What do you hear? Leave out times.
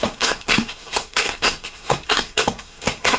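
A thick deck of oracle cards being shuffled overhand by hand.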